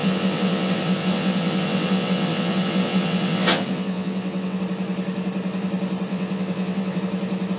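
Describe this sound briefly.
Diesel locomotive engine running with a steady low drone, heard from the outside walkway of the moving locomotive.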